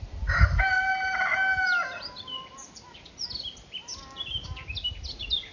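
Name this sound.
rooster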